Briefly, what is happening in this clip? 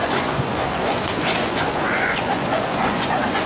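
Soft scuffling of two small dogs play-wrestling on gravelly ground, made up of scattered light clicks and brief faint sounds.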